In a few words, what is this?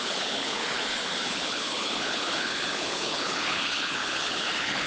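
model jet turbine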